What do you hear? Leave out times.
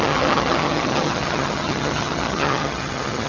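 A train running past on the line.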